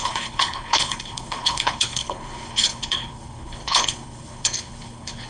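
Irregular sharp metal clicks and clinks of a steel hex key against screw heads and aluminium extrusion as a plate is screwed down onto T-nuts, over a steady low hum.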